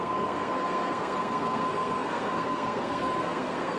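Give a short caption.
Milltronics ML CNC lathe running steadily through a thread repair pass, a constant machine hum with one steady high whine held throughout, as the threading tool follows the existing thread at slow spindle speed.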